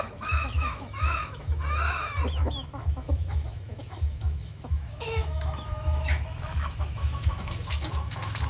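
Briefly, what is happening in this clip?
Chickens clucking.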